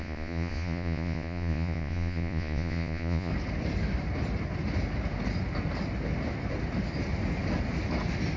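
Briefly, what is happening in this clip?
Cement tank wagons rolling past, a steady heavy rumble of wheels on the rails with scattered clicks and clatter.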